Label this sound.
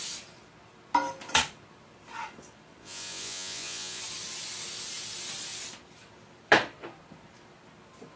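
cooking spray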